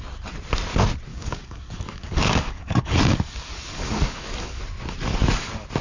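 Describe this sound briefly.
Woven plastic tarp rustling and crinkling as cord is pulled through it by hand.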